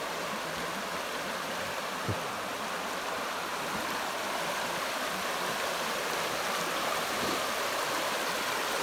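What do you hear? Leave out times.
Shallow, fast-flowing creek rushing and splashing over rocks.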